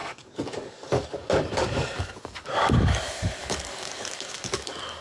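Plastic and cardboard toy packaging being handled: scattered light clicks and ticks, with a louder rustle about three seconds in.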